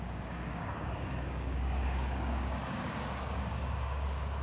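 Low rumbling background noise that swells louder about a second in and then eases a little.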